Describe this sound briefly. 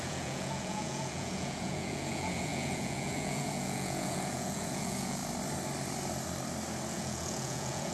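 A pack of Junior Animal quarter midget race cars running laps together, their Briggs & Stratton Animal single-cylinder four-stroke engines giving a steady, continuous drone that swells and fades a little as the cars circle the track.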